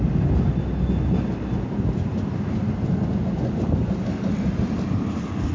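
Trams running along street tracks, their steel wheels rumbling and clattering over the rails, with a faint high wheel squeal about half a second in.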